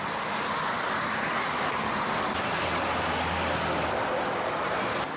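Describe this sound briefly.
Road traffic with a motor vehicle passing close by.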